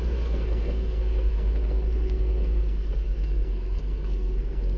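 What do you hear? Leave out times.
Ford Ranger T6 pickup wading up a shallow river.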